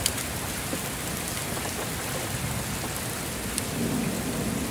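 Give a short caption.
Heavy rain pouring steadily, under a low rolling rumble of thunder that swells and fades several times.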